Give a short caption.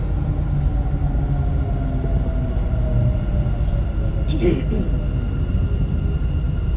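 Dubai Metro train heard from inside the carriage: a steady low rumble with a faint motor whine that slowly falls in pitch as the train slows into a station.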